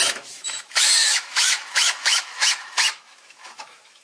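DeWalt DCD780M2 18V cordless drill/driver with a socket bit running on hex-head bolts in a wooden block. The motor runs in bursts: one longer run about a second in, then a quick series of short trigger pulses.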